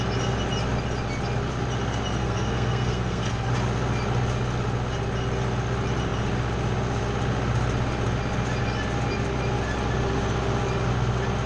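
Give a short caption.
Kubota tractor's diesel engine running steadily under load as it pulls a wheel hay rake, with a strong low hum and scattered light clicks and rattles from the machinery.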